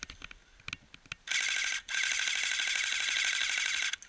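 M4-style airsoft rifle firing on full auto: a few single clicks, then a short burst about one and a half seconds in, followed by a longer burst of rapid, evenly spaced shots lasting about two seconds.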